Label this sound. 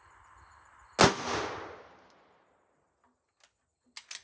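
rifle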